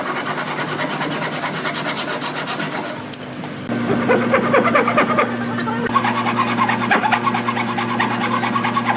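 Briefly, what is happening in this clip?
Hand saw cutting through wood with rasping back-and-forth strokes, in several runs that stop and start abruptly.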